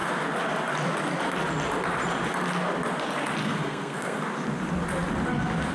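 Table tennis rally: the ball clicking off the bats and the table in quick alternation, a string of short sharp ticks.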